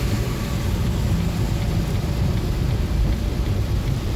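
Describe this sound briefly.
Car driving through heavy rain, heard from inside the cabin of a 1991 Oldsmobile Cutlass Supreme convertible: a steady hiss of rain and tyre spray over a low road rumble.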